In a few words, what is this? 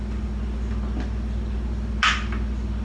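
kitchen utensils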